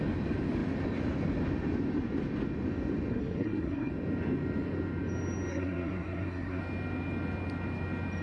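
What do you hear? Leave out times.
Freight train of covered hoppers and tank cars rolling steadily through a grade crossing.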